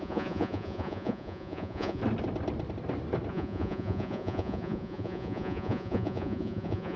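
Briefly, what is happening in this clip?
Narrow-gauge steam train running, heard from on board: a steady rumble with the clicking and clatter of wheels over the rails.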